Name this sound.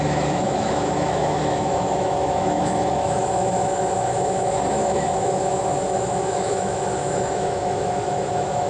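room tone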